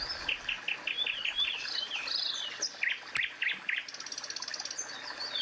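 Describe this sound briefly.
Several songbirds singing in woodland: many short high chirps and rapid trills, one phrase after another, over a steady background hiss.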